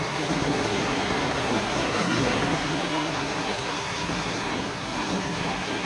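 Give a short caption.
Car engine idling, heard from inside the car, as a steady low rumble.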